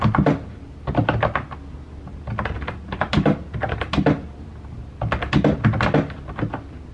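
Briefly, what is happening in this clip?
Typing on a keyboard with round, typewriter-style keycaps.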